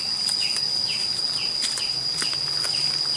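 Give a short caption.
Rapid chirping of insects and birds over a steady high-pitched insect drone.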